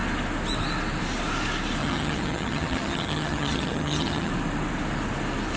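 Steady outdoor background noise with a few faint, short high-pitched chirps scattered through it.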